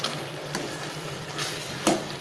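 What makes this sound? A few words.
stirring spoon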